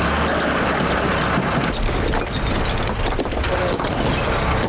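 Telehandler's diesel engine running steadily, with loose bricks clattering and knocking against each other and the truck bed as they are dumped and thrown in, the clatter thickening about two seconds in.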